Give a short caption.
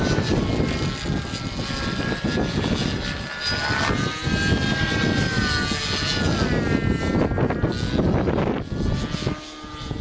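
Radio-controlled nitro helicopter in flight, its Thunder Tiger 53 two-stroke glow engine and rotor buzzing with a pitch that keeps wavering up and down as it manoeuvres. Gusty wind rumbles on the microphone underneath.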